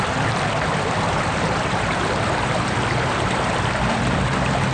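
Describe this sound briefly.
Shallow river rapids running over rocks: a steady, even rush of flowing water.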